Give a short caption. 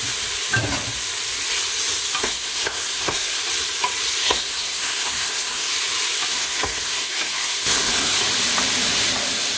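Beef chunks sizzling as they brown in hot olive oil with onion and garlic in a stainless steel pressure cooker, a steady frying hiss, while a wooden spoon stirs them with scattered scrapes and knocks against the pot.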